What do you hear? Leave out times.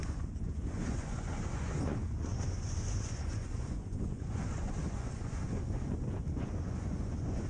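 Wind buffeting the microphone of a camera worn by a skier moving downhill, heavy and unsteady in the low end, with a high hiss of skis sliding over snow.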